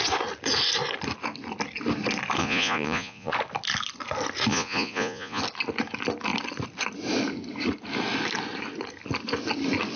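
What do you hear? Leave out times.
Close-miked biting and chewing of whole smoked pork belly: crunchy, wet mouth sounds made of many small sharp clicks and crackles.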